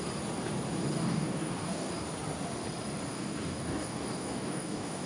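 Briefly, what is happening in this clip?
Steady high-pitched insect chorus.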